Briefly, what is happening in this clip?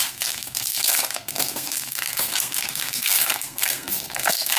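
Foil wrapper of a basketball trading-card pack crinkling as hands work it and tear it open, a dense, irregular crackle of thin metallised plastic that comes and goes in clusters.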